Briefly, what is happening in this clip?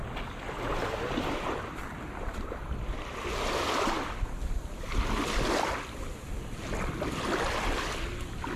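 Small Gulf waves breaking and washing up on a sandy beach, the surf swelling and fading several times, with wind rumbling on the microphone.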